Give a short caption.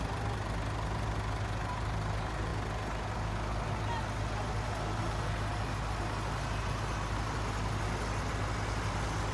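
Tractor engines running steadily at low speed, a constant low hum throughout, with the murmur of an outdoor crowd.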